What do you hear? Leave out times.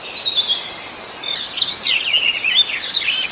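Many small birds chirping and trilling together in a busy, continuous chorus of short high notes.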